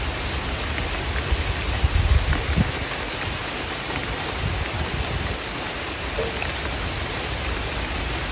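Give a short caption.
Steady rain falling, an even hiss of drops hitting surfaces, with low rumbles swelling and fading several times.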